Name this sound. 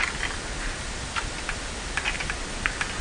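computer mouse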